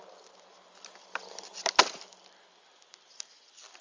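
Campfire embers crackling: scattered small snaps of burning wood, with one loud pop about two seconds in.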